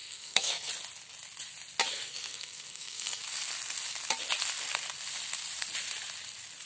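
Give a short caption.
Rice stir-frying in a metal wok: a steady sizzle, with a spatula repeatedly scraping and clinking against the pan as the rice is turned.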